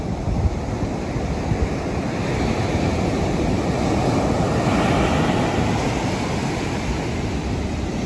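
Ocean surf breaking and washing up a beach, swelling about halfway through, with wind rumbling on the microphone.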